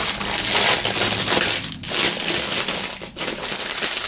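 Clear plastic wrapping crinkling in irregular bursts as a bundle of bagged diamond-painting drills is handled and turned over.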